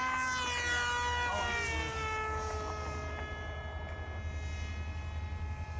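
High-pitched whine of an RC flying wing's 4000 kV brushless motor spinning a 6x5 propeller at about 50,000 rpm, starting suddenly, dropping in pitch over the first two seconds and then holding steady.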